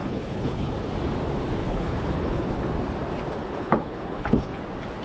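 Steady sea surf with wind buffeting the microphone. A little past the middle come two sharp knocks about half a second apart.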